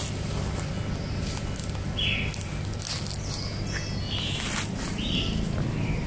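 A bird giving short chirps several times, one every second or two, over a steady low hum.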